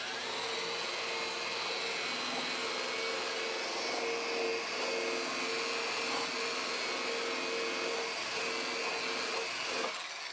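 Electric rotary buffer with a wool pad running steadily at speed, polishing rubbing compound into a plastic headlight lens, its motor giving a constant whine. Near the end the motor note stops and the sound falls away as the buffer winds down.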